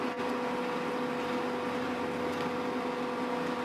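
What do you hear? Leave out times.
Electric-motor-driven horizontal true stone paint and mortar mixer running steadily: a continuous machine hum with a steady tone.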